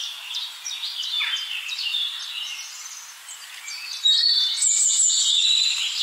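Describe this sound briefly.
Birds calling and chirping.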